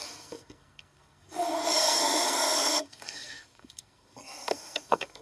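Aerosol carburettor cleaner sprayed down the spark plug hole of a lawnmower engine as a starting aid: one loud, steady hiss lasting about a second and a half. A few light clicks of handling follow near the end.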